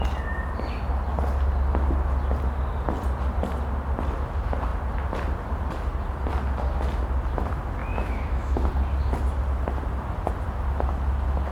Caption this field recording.
Listening to the blackbird and to the mysterious throbbing bass in this spot, then walking under the bridge in cool shadow where footsteps reverberate. Trains pass by